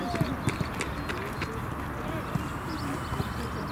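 Training-pitch ambience: faint distant shouting voices and irregular sharp knocks of footballs being struck, over a steady low rumble of wind and background noise.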